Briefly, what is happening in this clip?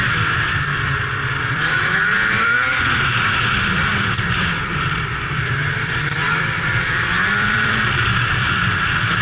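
Ski-Doo MX Z two-stroke snowmobile engine running under way, its pitch rising and falling as the throttle is worked.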